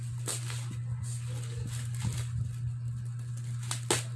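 Plastic and bubble-wrap packaging being pulled and torn open by hand, giving a few short sharp crackles, the loudest near the end, over a steady low hum.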